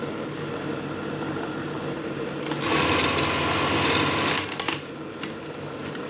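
Brother 814 industrial buttonhole machine's motor running with a steady hum. About two and a half seconds in, the machine sews a test buttonhole in a loud, fast stitching run of about two seconds that ends in a few sharp clicks.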